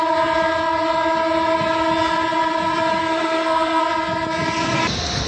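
Train horn held in one long, steady blast that cuts off suddenly about four and a half seconds in. It leaves the rush of wind and the rumble of the moving passenger coach.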